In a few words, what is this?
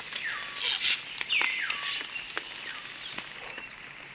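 bird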